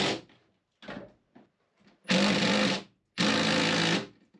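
Cordless drill run in three short bursts, each under a second, as it is worked into the wooden boat's framing.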